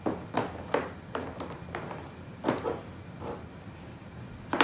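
Plastic Ben 10 action figures being moved and set down on a small table: a string of about nine irregular clacks and knocks, the loudest near the end.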